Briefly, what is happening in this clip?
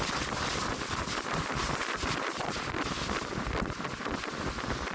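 Wind rushing over the microphone aboard a small fishing boat under way at sea, with the boat's water noise beneath it.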